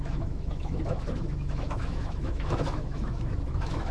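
Outboard motor of an aluminium Quintrex 430 Fishabout running steadily at trolling speed, with lake chop splashing against the hull a few times.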